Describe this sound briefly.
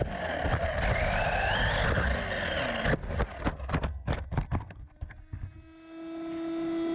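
RC buggy on the track: its motor whine climbs over and over with each burst of throttle, over a steady rush of tyre noise.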